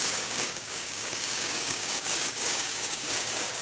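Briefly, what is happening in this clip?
Packaging rustling and crinkling in an uneven run as a wrapped gift is opened by hand.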